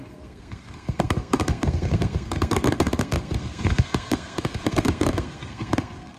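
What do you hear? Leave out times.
Fireworks display: rapid volleys of shell bursts and crackling.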